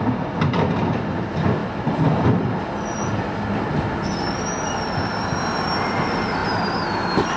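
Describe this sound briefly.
Refuse collection lorry running at the kerb while its rear bin-lift raises and tips wheelie bins, with wheelie bins rolled over paving and repeated knocks and bangs throughout.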